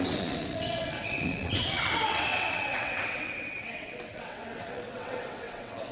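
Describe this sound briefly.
Rubber dodgeballs bouncing and smacking on a hardwood gym floor again and again, amid indistinct shouting and chatter from players, all echoing in a large gymnasium.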